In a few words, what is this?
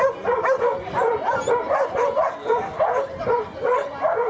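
dog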